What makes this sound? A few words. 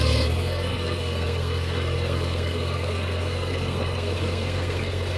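excavator engine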